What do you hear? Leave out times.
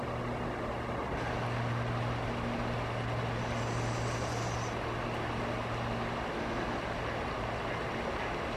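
Steady rush of shallow river water flowing over stones, under a low hum that swells and fades several times.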